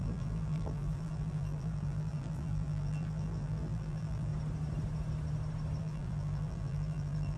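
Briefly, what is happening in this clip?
1975 AM General DJ-5D postal Jeep's engine running steadily as it is driven down a hill, heard from inside the cab.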